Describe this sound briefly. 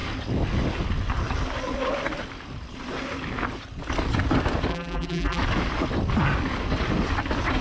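Ride noise of a mountain bike descending a bumpy dirt trail: wind rushing over the camera microphone, tyres on loose dirt, and the bike knocking and rattling over bumps throughout.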